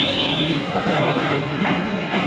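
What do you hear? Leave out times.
Forklift engine running as the machine drives forward.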